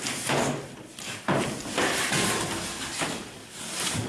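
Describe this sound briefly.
A thin plywood panel flexing and knocking as it is laid over a plywood canoe hull, with several sharp wooden knocks and thumps between rustling and scraping.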